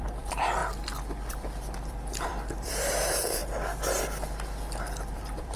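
Close-miked eating of a braised sheep's head: wet slurps and sucks of meat off the fingers, lip smacks and chewing, with squelching as gloved hands pull the saucy skull apart. The loudest slurp comes a little past the middle.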